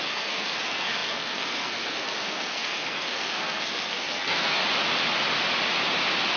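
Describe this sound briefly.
Steady rain falling on wet pavement and flooded ground, a continuous hiss whose level jumps abruptly a few times.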